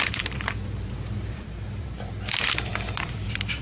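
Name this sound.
plastic packaging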